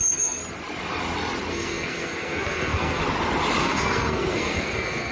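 A motor vehicle engine running as it passes by, growing louder to a peak about three and a half seconds in, then easing off.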